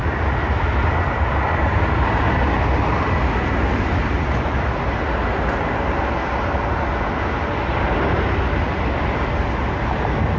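Jet engines of an Alaska Airlines Boeing 737 landing: a steady low rumble with a faint whine.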